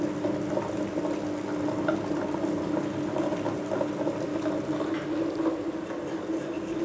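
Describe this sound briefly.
Small table-top wet grinder running: its two stone rollers turn in the steel drum, grinding cooked horse gram into a coarse chutney paste, with a steady motor hum and the rattle and scrape of stone on steel.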